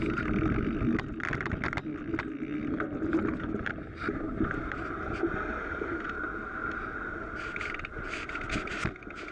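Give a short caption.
Mountain bike riding fast over a dirt singletrack, heard from a camera mounted on the bike: a steady rumble of knobby tyres and wind on the microphone, with frequent clicks and knocks as the bike rattles over bumps and roots.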